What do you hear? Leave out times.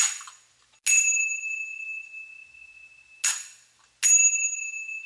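Small hand cymbals of the Koodiyattam ensemble (kuzhitalam) struck in a slow, even pattern.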